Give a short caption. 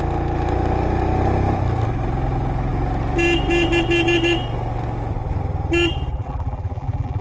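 Royal Enfield Himalayan's single-cylinder engine running steadily under riding.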